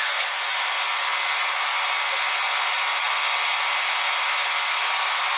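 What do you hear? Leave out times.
Metal lathe running with its chuck spinning while a carbide turning tool cuts the workpiece: a steady machine whine over the hiss of cutting.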